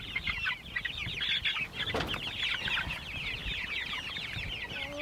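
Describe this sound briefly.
A flock of young meat chickens peeping constantly in fast, overlapping high chirps.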